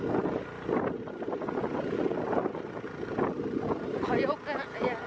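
A motorbike engine running steadily as the bike rides along, with people talking over it.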